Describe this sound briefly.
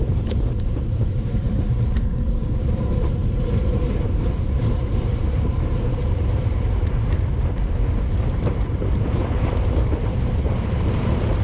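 Wind rushing over a bike-mounted GoPro during a fast road-bike descent: a loud, steady low rumble of wind buffeting the microphone.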